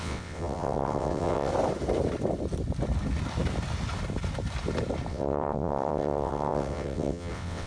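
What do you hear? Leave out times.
Skis turning down a piste of fresh snow.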